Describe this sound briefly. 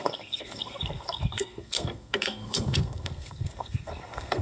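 A handful of sharp clicks and knocks at irregular intervals, with faint bird chirps in the background. No engine is running.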